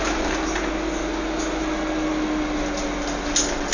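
Steady running hum of a vehicle, with a single tone that sinks slowly, and two short sharp clicks a little before the end.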